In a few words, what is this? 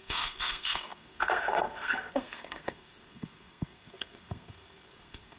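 spray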